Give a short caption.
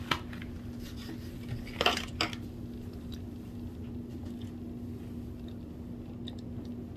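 Hard plastic toy-car packaging being handled and opened: a run of sharp plastic clicks and crackles.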